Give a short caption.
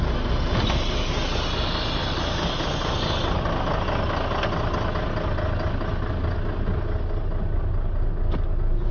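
Mercedes-Benz SK 3234's V6 diesel engine idling steadily.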